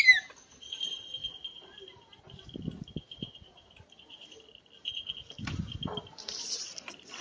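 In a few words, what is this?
otter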